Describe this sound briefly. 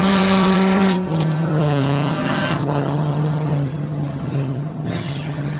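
Several stock car engines racing, revving up and down with their pitches rising and falling as they accelerate, shift and ease off for corners.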